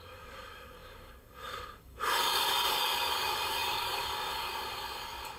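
A man's short breath in, then a long breathy sigh out that starts suddenly, is strongest at first and slowly fades over about four seconds.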